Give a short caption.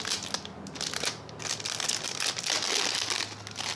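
Thin clear plastic cover lenses for a welding helmet being handled and unwrapped, crinkling and rustling in long irregular stretches. It opens with a few separate clicks and taps.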